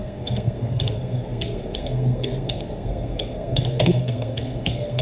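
Computer keyboard typing: faint, irregular key clicks, a few a second, as a word is typed out.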